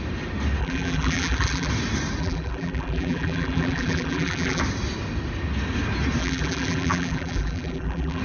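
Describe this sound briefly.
Freight train of tank cars rolling past at close range: a steady rumble of steel wheels on rail, with clicks over the rail joints and brief high wheel squeals now and then.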